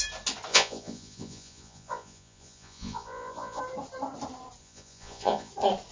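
Broody silkie hen vocalising on her nest: a few short sharp sounds early, a drawn-out call lasting about a second and a half in the middle, then a quick run of short clucks near the end.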